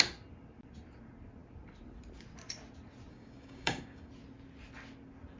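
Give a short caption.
Needle-nose pliers fitting a C-clip onto the spur gear shaft of an RC car.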